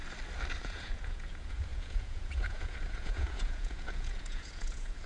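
Wind rumbling on a GoPro's microphone, with short scrapes of a snowboard and boots shifting on packed snow and a few small clicks.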